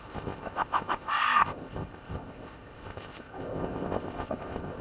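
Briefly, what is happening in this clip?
Running through dry leaves and undergrowth, with rustling and wind buffeting the body-worn microphone.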